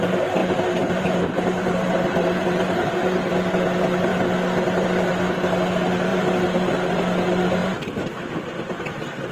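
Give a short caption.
Three-wheeled auto-rickshaw driving along, heard from the passenger seat: a steady hum over road noise.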